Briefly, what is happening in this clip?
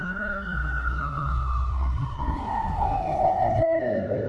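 An emergency-vehicle siren wailing: each cycle rises quickly.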